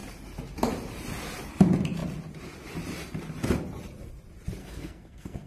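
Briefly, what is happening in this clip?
Handling noise as a new gas stove is unpacked: several sharp knocks.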